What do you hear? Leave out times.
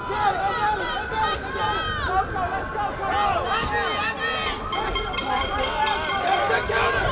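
Many voices shouting and calling out at once from players and spectators at a football game, over a background of crowd hubbub.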